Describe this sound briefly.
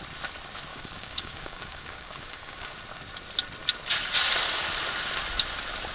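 Fish frying in hot oil: a steady sizzle with many small crackling pops.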